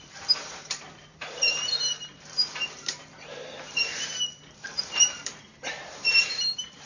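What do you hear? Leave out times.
Cable machine pulleys and cables squeaking with each rep.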